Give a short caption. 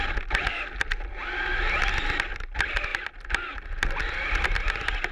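Traxxas Slash 4x4 RC truck's electric motor and geartrain whining as it plows through deep snow with a cardboard blade. The whine rises and falls with the throttle and cuts out briefly again and again, over a low rumble from the chassis.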